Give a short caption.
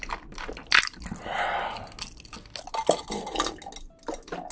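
Close-miked eating sounds: sticky, crunchy chewing of sauced fried chicken as a dense run of small crisp clicks. Later come a few sharp clinks and handling noises.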